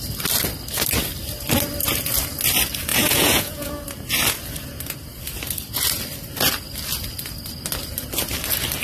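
Irregular scraping, crunching and tearing sounds of digging by hand into soil and debris, with scattered sharp clicks, a longer scrape a little past two and a half seconds in and a low thud near the end.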